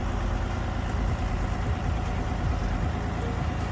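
Detroit Diesel Series 60 12.7-litre inline-six diesel idling steadily.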